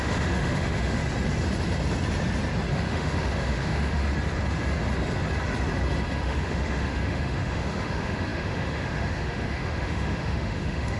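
CSX freight train's hopper cars rolling past: a steady, continuous rumble of steel wheels on the rails.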